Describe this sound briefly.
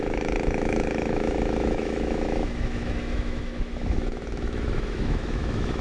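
Motorcycle on the move, filmed onboard a Triumph Tiger 955i: a steady engine drone over heavy wind buffeting and road rumble.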